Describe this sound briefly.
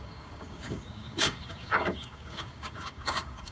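Scattered clicks and knocks of a plastic smoke detector and tools being handled on a wooden table.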